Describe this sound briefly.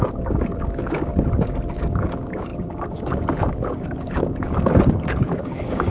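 Wind buffeting the microphone over water lapping and slapping against a small outrigger boat, in a dense, uneven wash of noise.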